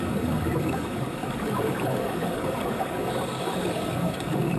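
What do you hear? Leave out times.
Scuba diver breathing through a regulator underwater.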